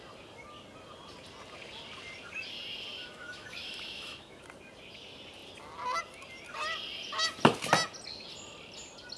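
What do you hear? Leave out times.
Canada geese honking. The calls come in clusters.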